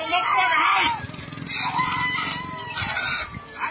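A rooster crowing: one long drawn-out call starting about a second in, after a man's voice at the start.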